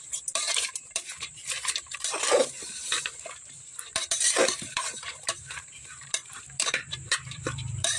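A metal ladle scraping and clicking against the inside of a pressure cooker as raw chana dal, oil and chopped vegetables are stirred together, with the grainy rustle of the dry lentils being turned over. The strokes come irregularly, several a second.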